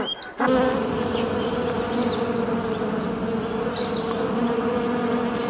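A few short calls from a penguin, then, from just under half a second in, the steady buzzing of a crowd of honeybees at a hive entrance.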